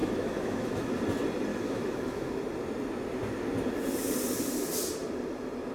At the Bruges station. Passengers are in a hurry : sound of the suitcases on the cobblestones. Entering into the station, intense reverberation in the reception hall. A person explains what to do to tourists. Walking to the platforms, intercity trains upcoming. Supervisors talking and some announcements.
Brugge, Belgium, 16 February 2019, 10:50